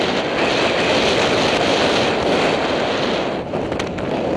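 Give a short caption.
Wind rushing over a helmet-mounted camera's microphone as the horse gallops, a loud steady roar with no clear pitch.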